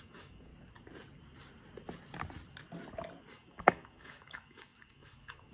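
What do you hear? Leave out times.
Close-up chewing and crunching of a mouthful of fruity cereal.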